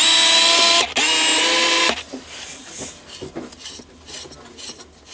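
Camera-body autofocus motor driving the screw-drive Pentax D FA Macro 100mm F2.8 WR lens: two steady whirring runs of about a second each with a short break between, as the focus barrel extends. Faint handling clicks follow.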